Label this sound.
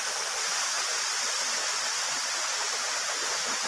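waterfall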